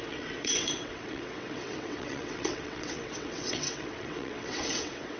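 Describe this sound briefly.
A steady low drone.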